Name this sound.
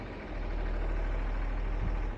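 tractor engine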